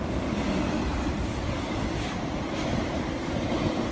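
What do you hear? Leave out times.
Intermodal freight train of double-stacked containers and trailers rolling steadily past, with a continuous rumble of wheels on rail.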